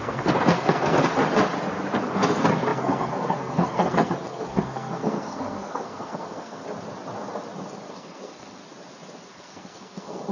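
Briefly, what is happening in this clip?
Thunderstorm.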